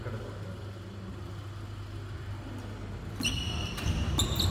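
A steady low hum, then about three and a half seconds in a badminton rally starts: sharp hits of racket on shuttlecock and high squeaks of sports shoes on the wooden court.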